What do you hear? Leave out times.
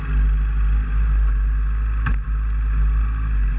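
Racing sidecar outfit's engine catching suddenly and running loud and steady while stationary, heard close up from the bodywork.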